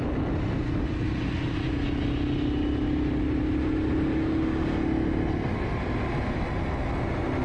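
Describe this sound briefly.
Yamaha TW200's single-cylinder four-stroke engine running steadily while riding, its pitch shifting up and down slightly several times as the speed and throttle change.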